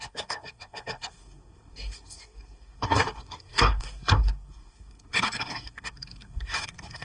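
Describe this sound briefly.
Steel plates of a homemade welding magnet handled on a wooden board.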